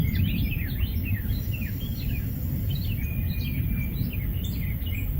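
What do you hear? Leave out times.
Several songbirds singing, with many quick overlapping chirps and short trills throughout, over a steady low rumble.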